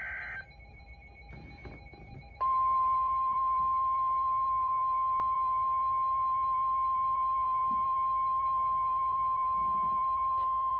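Weather alert radio speaker sounding an alert: a brief high warble of the coded alert header ends under a second in. After a short pause, the single steady warning alarm tone of NOAA Weather Radio sounds for about nine seconds and cuts off sharply. This tone signals that a warning broadcast is about to be read.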